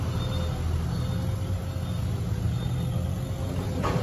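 Heavy diesel engine running steadily, a low rumble with a faint steady whine over it, at an earthmoving site. About four seconds in, a short sharp sound cuts across it.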